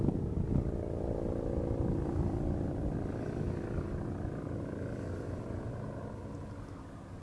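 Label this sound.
engine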